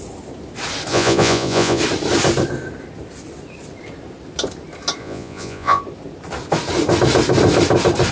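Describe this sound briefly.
Rubbing and scrubbing over a wooden tabletop in three spells of strokes, with a few light knocks of things being moved between them.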